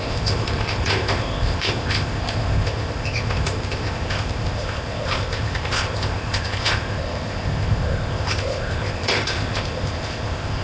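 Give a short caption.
Irregular clicks and small knocks of plastic and sheet-metal parts being handled while an HP LaserJet Pro M26-series printer is taken apart.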